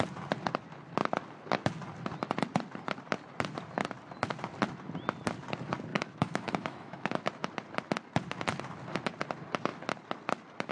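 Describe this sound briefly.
Fireworks display.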